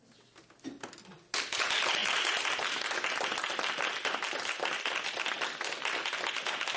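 Audience applauding, breaking out suddenly about one and a half seconds in and continuing steadily.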